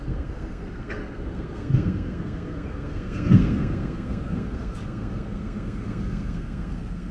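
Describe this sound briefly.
City street traffic: a steady rumble of vehicles.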